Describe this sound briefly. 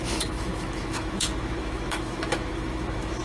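A bag of Warheads Extreme sour candy rustling, with a few light, separate clicks as hands rummage in it and pick out a candy.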